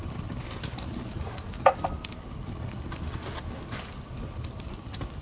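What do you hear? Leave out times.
Open wood campfire burning, its wood crackling and popping in irregular sharp snaps over a steady low rumble of flame.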